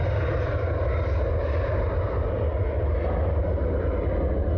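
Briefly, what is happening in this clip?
Embraer Phenom 300E's twin Pratt & Whitney PW535E turbofans at takeoff: first a jet whine.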